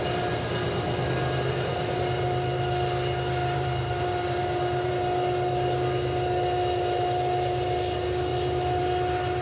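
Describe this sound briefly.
Loaded coal hopper cars rumbling past on the rails, under a steady high whine from a GE diesel locomotive that holds one pitch throughout.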